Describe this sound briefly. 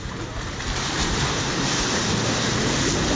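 Ocean swell surging and breaking against concrete landing steps.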